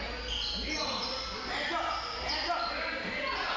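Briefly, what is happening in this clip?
Basketball players' sneakers squeaking on the gym floor and a basketball bouncing during play, with many short sharp squeaks, set against shouting voices and echoing in a large gym hall.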